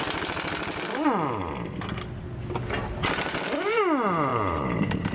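A 1-inch-drive pneumatic impact wrench hammering a tight, rust-seized leaf-spring U-bolt nut off, in two runs. After the first run, at about a second and a half, the air motor's pitch falls as it spins down. In the second run the pitch rises as the nut breaks free and spins, then falls away as the trigger is let go.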